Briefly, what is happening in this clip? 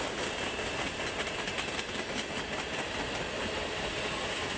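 A long train of steel coal hopper cars rolling past, the wheels clattering steadily over the rail joints, with faint wheel squeal now and then.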